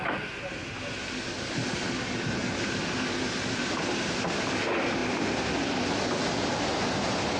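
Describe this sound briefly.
An electric-hauled passenger train running through a station.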